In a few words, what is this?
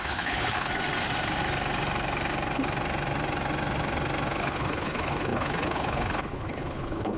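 diesel engine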